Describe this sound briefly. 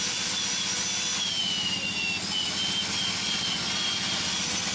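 A handheld electric drill runs continuously with a high whine, its bit working in the valve seats of an aluminium cylinder head.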